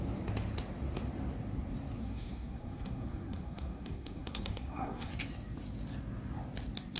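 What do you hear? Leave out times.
Paper pages of a small instruction booklet being handled and turned, with scattered light rustles and clicks.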